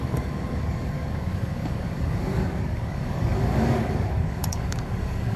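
The Cummins ISL9 diesel engine of a 2015 Freightliner Sportschassis idling, a steady low rumble heard from inside the cab, swelling slightly about three and a half seconds in. A few faint clicks come near the end.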